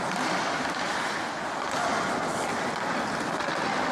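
Ice hockey skates scraping and carving across the ice, with several sharp clacks of sticks and puck.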